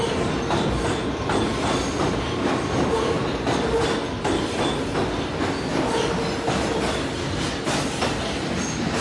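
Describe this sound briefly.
R211T subway train departing a station and running past the platform.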